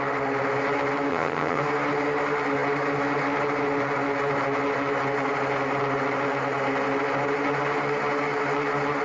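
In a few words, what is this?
multirotor drone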